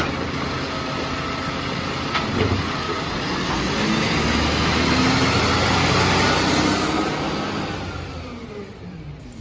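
Volvo FE side-loader garbage truck's diesel engine running and revving up while its automated arm tips a wheelie bin, with a couple of short knocks early on. Near the end the engine sound fades and drops in pitch as the truck pulls away.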